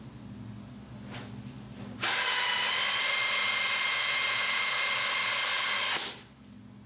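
3M Dynamic Mixing System dispensing gun running for about four seconds, a steady motor whine with several pitched lines, as it pushes two-part body filler through its rotating mixing nozzle onto a spreader. It starts about one and a half seconds in and cuts off sharply.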